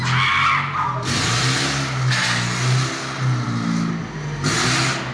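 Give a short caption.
Forklift engine running steadily, with several short, louder rushes of noise.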